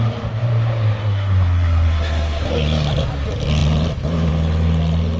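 Renault Alpine A110 rally car's rear-mounted four-cylinder engine revving hard as it accelerates through a corner. The engine note breaks off briefly nearly four seconds in, then climbs again as the car pulls away.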